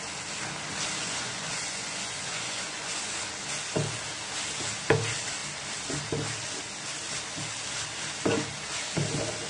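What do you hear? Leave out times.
Onion-tomato masala sizzling in a nonstick frying pan while a wooden spatula stirs it, with a few sharp knocks of the spatula against the pan.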